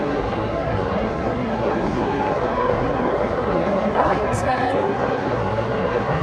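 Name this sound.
dog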